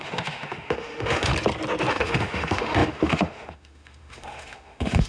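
Cardboard box and plastic packaging being handled and pulled open: rustling, crinkling and scraping for about three and a half seconds, then a quieter stretch and a sharp thump near the end.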